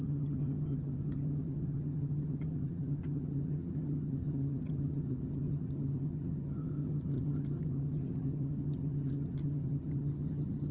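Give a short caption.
Steady in-flight cabin noise of an Airbus A330-300: a low, even drone of its Rolls-Royce Trent 700 engines and the airflow over the fuselage, heard from a window seat.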